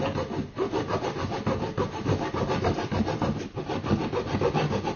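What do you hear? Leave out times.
Hand-held saw blade cutting along the length of a PVC pipe with rapid back-and-forth strokes. It goes in two long runs with a short pause between.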